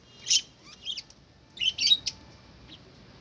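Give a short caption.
A flock of caged budgerigars chirping and chattering in short, high-pitched calls.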